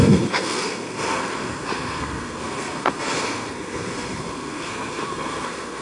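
Outdoor background noise as someone carries a camera through brush, with a dull thump just after the start and one sharp click about two and a half seconds in.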